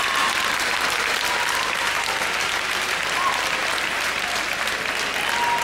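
Audience and stage applause, a steady dense clapping that eases slightly near the end.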